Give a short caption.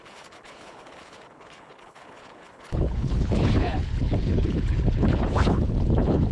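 Strong wind buffeting the microphone, a loud rushing that rises and falls in gusts.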